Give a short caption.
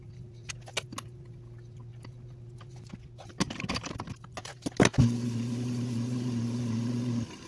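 Metal clinks and clanks as a chuck key and bars tighten an aluminum workpiece in a wood lathe's four-jaw chuck.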